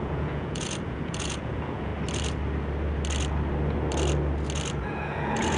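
Distant military transport plane's engines giving a steady low drone as it rolls along the runway. Faint short high-pitched pulses repeat about once a second over the top.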